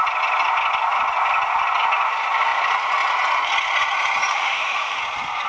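Sound decoder in a model Class 33 diesel locomotive playing its diesel engine sound through the loco's small speaker as it moves off. A steady, thin rattling clatter with no deep bass.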